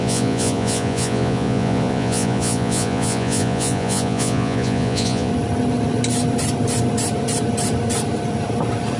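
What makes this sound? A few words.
spray can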